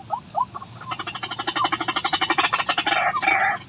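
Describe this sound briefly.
White-breasted waterhen calls.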